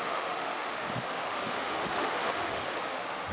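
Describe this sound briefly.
Ocean surf breaking and washing ashore in a steady rush, with wind gusting over the microphone in irregular low rumbles.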